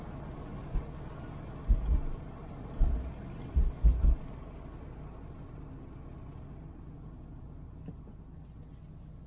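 Car driving, with a steady low rumble of road and engine noise. Several loud low thumps come in the first half, about four or five in all.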